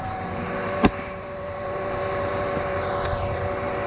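Steady drone of engines running, from the concrete pump truck and the light plants, with several level humming tones over a low rumble. A single sharp click comes about a second in, and near the end some of the tones drop out and the hum shifts.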